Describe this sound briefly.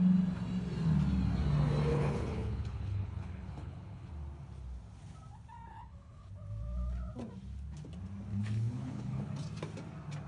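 An uneven low rumble runs throughout.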